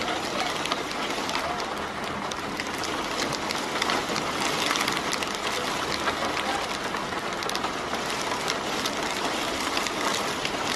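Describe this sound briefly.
Steady rain pattering on an umbrella overhead: a constant hiss dotted with many small drop hits.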